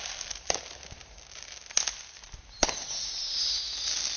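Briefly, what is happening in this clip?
Consumer fireworks and firecrackers going off all around: irregular sharp bangs, some loud and some fainter, with crackling between them and a few whistles gliding down in pitch.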